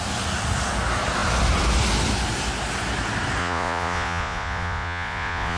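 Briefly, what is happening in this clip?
Motorway traffic going by on a wet road, a steady rush of tyres on wet asphalt.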